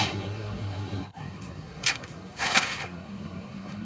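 Steady low hum of a vehicle engine running, with a sharp click about two seconds in and a louder short scrape just after it.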